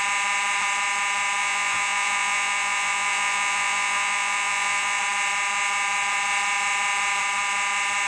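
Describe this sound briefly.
Two Faraday 6226-W mechanical fire alarm horns sounding together with a loud, steady, buzzing blare.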